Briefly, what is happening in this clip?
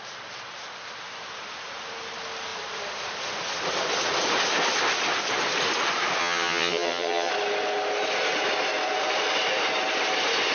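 Victorian Railways R class steam locomotive approaching and passing under steam, its exhaust beating rapidly and growing louder.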